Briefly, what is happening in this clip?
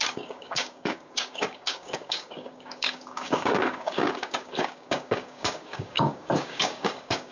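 Close-miked chewing and mouth sounds of someone eating spicy tteokbokki (chewy rice cakes and fish cakes): a steady stream of short smacks and clicks, with a few louder, longer sounds scattered through.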